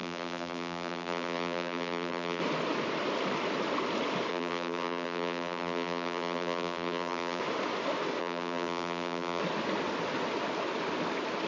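Shallow mountain trout stream rushing over rocks in a riffle: a steady wash of moving water that grows a little louder about a second in.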